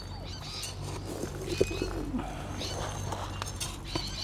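Birds chirping and calling: short high chirps and brief whistles scattered through, over a faint low rumble.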